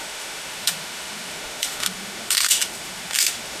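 A handgun being handled: a few sharp clicks spaced out early on, then short clusters of clicks and rattles in the second half.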